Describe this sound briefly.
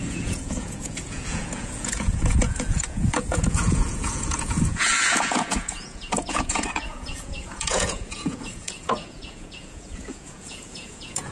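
Scattered metallic clinks and knocks of hand tools and engine parts as a Hero Honda Passion Pro engine is taken apart: cover, crankcase halves and gearbox shafts and gears being handled.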